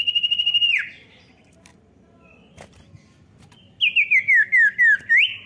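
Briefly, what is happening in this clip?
Common iora (cipoh) singing.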